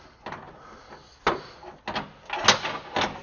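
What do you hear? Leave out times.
A handful of separate knocks and clunks of a Foxbody Mustang hood being shifted against its hinges while a hood bolt is being fitted.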